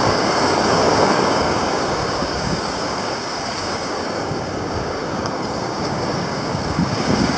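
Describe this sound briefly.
Small waves breaking and washing up a sandy shore.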